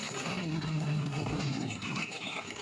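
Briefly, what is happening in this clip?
Belt-driven sugarcane juice roller press running while cane stalks are fed through and crushed. A steady mechanical din.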